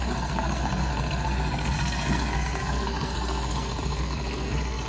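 Boat engine idling steadily, a continuous low rumble.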